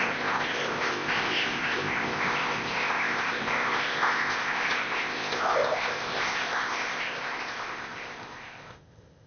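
Concert audience applauding, a steady spread of clapping that dies away about eight and a half seconds in.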